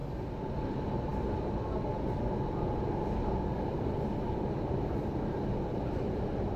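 MTR Tuen Ma Line train approaching through the tunnel: a steady low rumble that grows a little louder about half a second in, with a faint steady tone above it.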